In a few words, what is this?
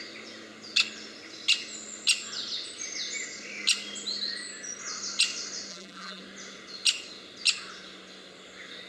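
woodpecker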